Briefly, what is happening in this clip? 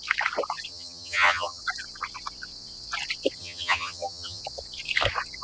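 Small waves lapping and gurgling against a kayak hull in quick, irregular splashes.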